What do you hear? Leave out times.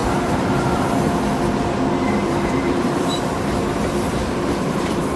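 Narrow-gauge mountain passenger train rolling through a tight curve: a steady rumble from the cars, with the steel wheels squealing against the rail in several long, held tones.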